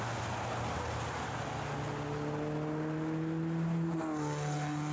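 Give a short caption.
Steady multi-lane freeway traffic: the continuous rush of tyres and engines from many cars passing below.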